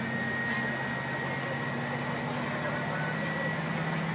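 International DT466 inline-six turbodiesel of a loaded IC CE school bus running under load, heard from inside the cabin: a steady engine drone with a high turbo whine over it. The engine note steps down slightly about three seconds in.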